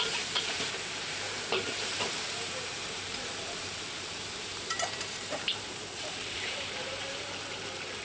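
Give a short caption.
Mee goreng mamak stir-frying in a wok over high heat: the noodles sizzle while the metal spatula clatters and scrapes against the wok.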